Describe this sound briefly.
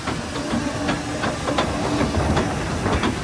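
Steam locomotive hissing steam as it approaches.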